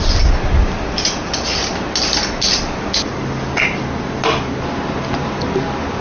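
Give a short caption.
Kitchen clinks and knocks of dishware and utensils.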